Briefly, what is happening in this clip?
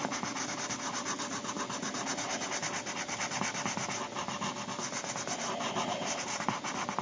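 Graphite pencil shading on paper.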